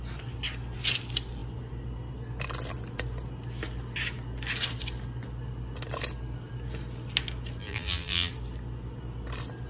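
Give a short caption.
Diced white onion dropped by the handful into a steel pot of broth: about a dozen short splashes and knocks at irregular intervals, over a steady low hum.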